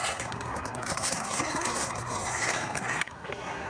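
A steady, crackly scraping and rustling noise lasting about three seconds, which cuts off suddenly.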